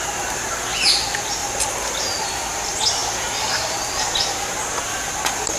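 Outdoor birds-and-insects ambience: birds chirping with short falling calls over a steady high insect drone. A couple of sharp clicks near the end.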